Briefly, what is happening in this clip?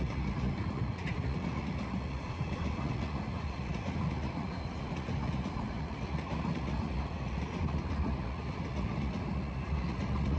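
Empty freight train wagons, yellow log and container flats, rolling past: a steady rumble of steel wheels on rail with scattered clicks and clatter over the rail joints.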